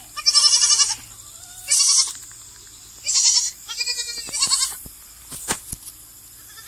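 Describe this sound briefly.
Goats bleating: a string of separate wavering bleats.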